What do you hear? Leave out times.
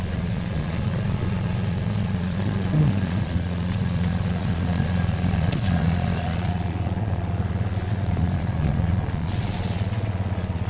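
Kubota utility vehicle's engine running steadily with a low, even hum.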